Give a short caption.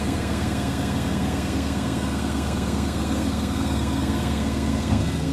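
Inside a Class 317 electric multiple unit.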